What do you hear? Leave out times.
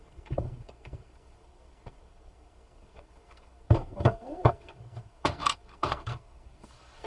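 Plastic water-filter pitcher parts knocking and clattering as they are handled and fitted together.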